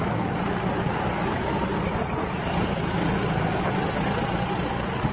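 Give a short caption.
Go-kart engine heard from on board the moving kart, running steadily at speed as a loud, even, noisy drone.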